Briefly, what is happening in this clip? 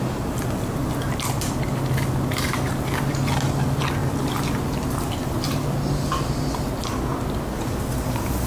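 Siberian huskies chewing treats: irregular small crunches and clicks.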